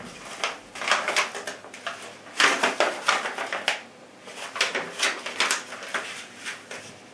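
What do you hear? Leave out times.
Plastic wrapping and paper crinkling and rustling in the hands as packaged parts are unwrapped. It comes in irregular bursts.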